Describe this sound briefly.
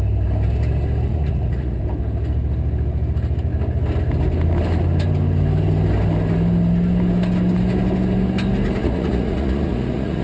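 Old Chevrolet Blazer's engine at full throttle, heard from inside the cab, its note rising as the truck accelerates.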